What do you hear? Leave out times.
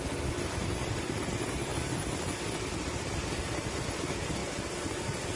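Horizontal band sawmill running and sawing through a long beam of dry hardwood: a steady, dense mechanical whine and hiss of the blade in the wood, with no change in level.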